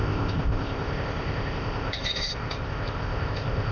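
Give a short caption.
An engine running steadily at a constant pitch, with a few short knocks and rustling sounds over it.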